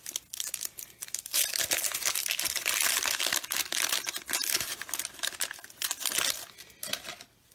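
Wax-paper wrapper of a 1990 Bowman baseball card pack being torn open and crinkled by hand, a dense crackle lasting about five seconds, then fading to faint rustling as the cards come out.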